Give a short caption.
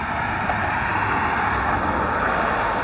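A car driving past on the road alongside.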